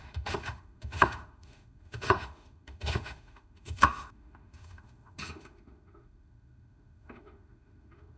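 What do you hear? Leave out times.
Chef's knife dicing an onion on a wooden cutting board.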